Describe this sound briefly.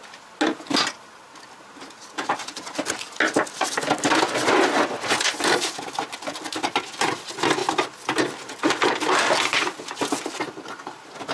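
An old sheet-metal electric barbecue being taken apart by hand: scattered clicks, knocks and scraping of thin metal panels.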